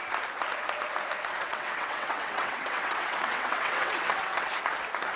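Audience applauding steadily, many overlapping hand claps.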